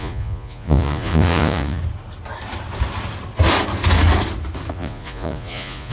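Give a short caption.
A cardboard shipping box being grabbed, ripped open and rummaged through.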